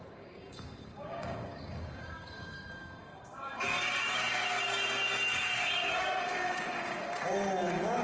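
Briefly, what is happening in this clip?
Basketball gym sounds: voices and a ball bouncing on the hardwood floor.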